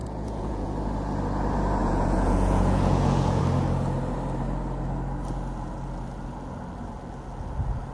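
A motor vehicle passing by on the road. Its engine and tyre noise grow to a peak about three seconds in, then fade slowly.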